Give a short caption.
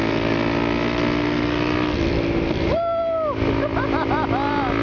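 Dirt bike engine running steadily under wind and road noise.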